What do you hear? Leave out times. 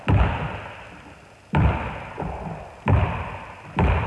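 A basketball bouncing on a hardwood gym floor, dribbled over and over, each bounce trailing a long echo through the empty hall.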